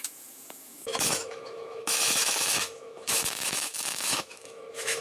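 Electric arc welding: several short bursts of crackling hiss as tack welds are laid on steel tubing, one lasting most of a second, over a steady hum that starts and stops with the welding.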